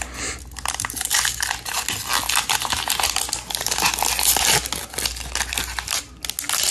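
Foil wrapper of a Pokémon TCG Crimson Invasion booster pack being worked and torn open by hand: irregular crinkling and crackling of the foil, with many short sharp crackles.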